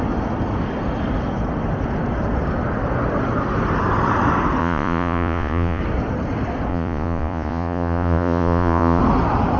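Urban road traffic: cars passing, their noise swelling and fading about halfway through and again near the end, over a steady low rumble.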